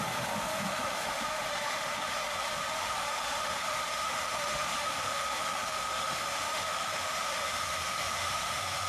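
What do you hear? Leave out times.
Yamaha/Mariner 6E9 40 HP two-stroke outboard running steadily with its propeller throwing water.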